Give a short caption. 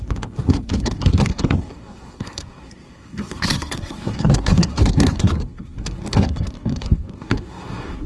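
Soft-plastic bait packets rustling and crinkling, with small clicks and knocks of tackle being handled on a kayak deck, in irregular bursts.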